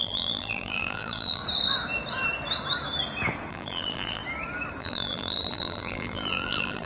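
Outdoor birdsong: several birds chirping and whistling, with many short high calls and some lower curving whistles repeating throughout.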